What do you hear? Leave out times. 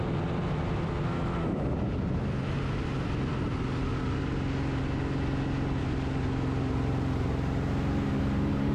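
Jet ski engine running under way over a rush of water and wind.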